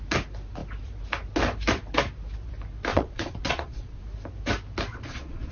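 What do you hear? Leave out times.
Tarot cards being handled: a faint, irregular string of soft card clicks and flicks.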